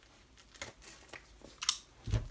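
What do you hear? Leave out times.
Plastic shrink-wrap being torn and crinkled off a DVD box set. A few light taps come first.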